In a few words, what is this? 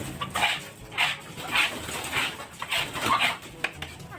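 scraper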